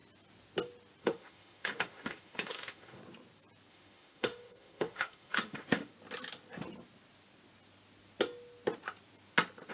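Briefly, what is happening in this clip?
Ratchet wrench clicking in short, irregular bursts as the cylinder head nuts of a Minarelli two-stroke scooter engine are tightened, with some clicks ringing briefly.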